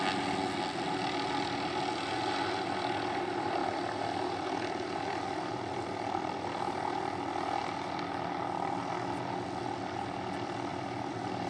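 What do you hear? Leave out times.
Helicopters in flight.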